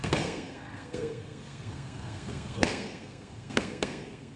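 Boxing gloves smacking into focus mitts during a pad session: one sharp smack early, then after a pause a quick run of four, each with a short echo.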